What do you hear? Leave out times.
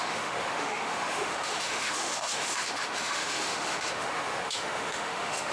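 Rain falling on the fabric of an inflatable tent.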